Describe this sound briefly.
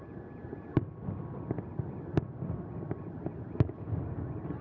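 Fireworks salute shells bursting in the distance.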